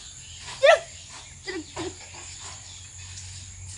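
A small child's brief high squeal about a second in, then two short babbled sounds, over a steady high insect trill.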